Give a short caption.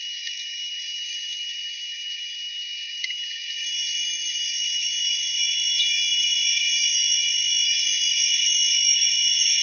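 A steady, high-pitched shimmering drone of several held tones, with no low sound at all.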